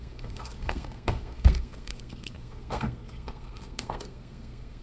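A few short clicks and taps from hands and tools working on an opened laptop, the loudest about one and a half seconds in, over a faint steady low hum.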